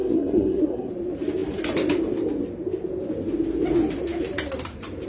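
A loft full of domestic pigeons cooing continuously, the many overlapping coos wavering up and down, with a few brief clicks over them.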